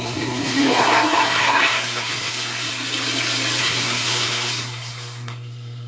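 Zurn commercial toilet flushed with its manual flushometer valve. The flush starts suddenly with a loud rush of water for the first two seconds, runs on as steady rushing and tapers off near the end.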